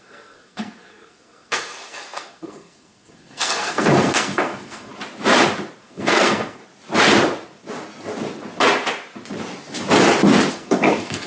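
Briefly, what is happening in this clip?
Plastic whitewater kayak scraping and bumping on a hard floor as it is rocked and rolled over by its paddler.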